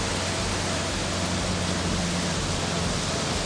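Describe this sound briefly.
Boat under way at speed: a steady rush of wind and water over the low, even hum of its Suzuki outboard motor.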